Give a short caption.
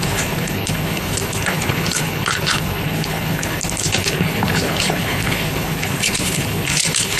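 Handling noise: scattered clicks and short rustles as clothes are moved about.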